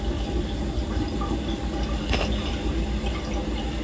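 Steady trickling of water circulating in a running saltwater reef aquarium, with a low hum underneath.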